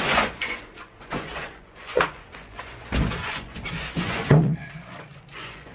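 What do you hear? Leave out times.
Plastic wrapping film rustling and crinkling as it is pulled off a new benchtop planer, in irregular bursts, with occasional clattering of parts being handled.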